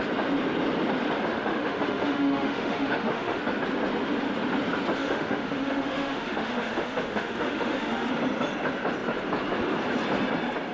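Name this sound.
model train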